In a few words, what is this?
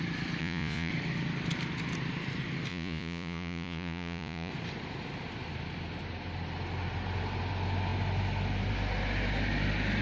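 motor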